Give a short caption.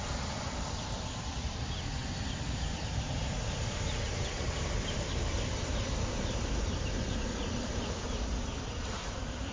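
Hotflow LPG space heater running with a steady low rumble, while many chicks peep continually over it in short, high chirps.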